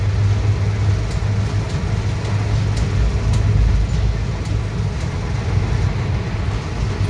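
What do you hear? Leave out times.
Steady low rumble of a passenger express train running at speed, heard from inside the coach, with irregular sharp clicks and rattles over the top.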